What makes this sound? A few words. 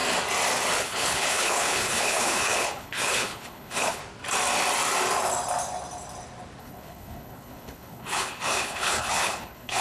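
robot car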